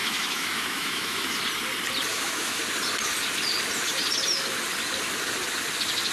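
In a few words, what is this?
peacock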